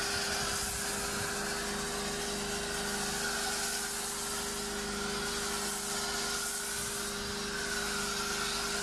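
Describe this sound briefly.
Pressure washer running: a steady motor hum under a hiss of spraying water.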